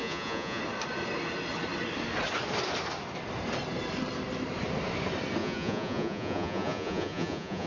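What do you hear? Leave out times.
Freight train cars rolling past at close range, steel wheels clattering and rumbling over the rail joints, with a steady loud noise and some squealing from the wheels and brakes as the train slows on the downgrade.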